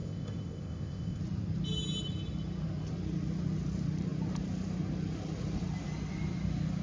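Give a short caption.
Steady low rumble of distant road traffic.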